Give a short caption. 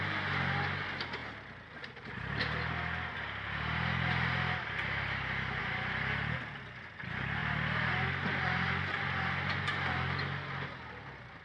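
Kubota tractor's diesel engine working under load as it pushes and grades soil with a front blade.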